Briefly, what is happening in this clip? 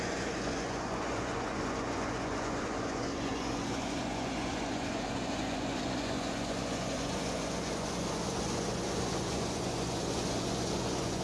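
Wheat thresher belt-driven by a Fiat 480 tractor's diesel engine, running steadily under load as wheat is fed in: a constant mechanical drone with a steady low hum.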